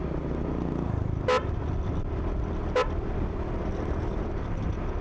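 Two short beeps of a motor scooter's horn, about a second and a half apart, over the steady rumble of the engine and wind noise while riding.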